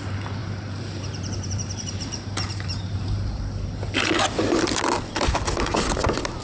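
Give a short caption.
Camp cookware and utensils clinking and knocking during cooking: scattered sharp clinks.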